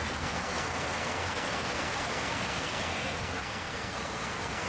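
Small shore-break waves on a sandy beach breaking and washing up the sand, a steady hiss that swells a little about two seconds in and then eases.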